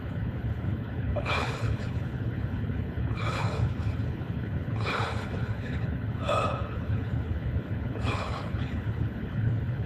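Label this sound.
breathing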